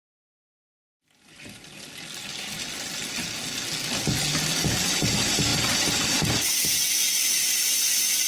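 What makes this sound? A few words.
cat meow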